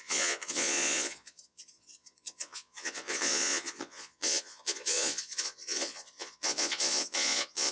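Screwdriver backing T20 Torx screws out of a plastic headlight bezel: short bursts of rapid clicking with pauses between.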